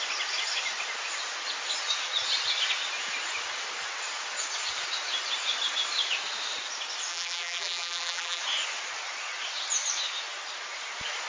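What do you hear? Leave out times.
A flock of sparrows chirping.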